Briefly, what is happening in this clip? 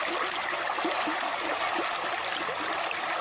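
Shallow river water running over mossy rocks: a steady rush with many small irregular splashes.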